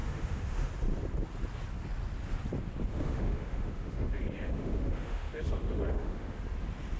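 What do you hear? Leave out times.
Strong wind buffeting the microphone in gusts over the rush of waves and churning wake water from a sailboat running downwind in strong wind.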